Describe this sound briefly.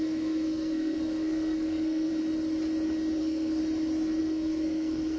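Bee vacuum motor running with a steady, unchanging hum as its hose is used to suck bees off exposed honeycomb.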